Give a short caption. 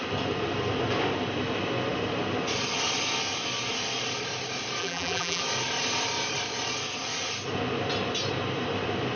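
Electric square-bar bending machine running, its motor and gears turning the bending disc. Three longer stretches of louder scraping hiss come as the disc turns and the steel bar is wound into a scroll around the die.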